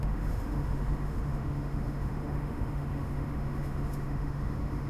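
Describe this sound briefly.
Steady low hum in the cabin of an Airbus A220-300 taxiing after landing, from its Pratt & Whitney PW1500G geared turbofans at low thrust and the air system, with a few faint high steady tones over it.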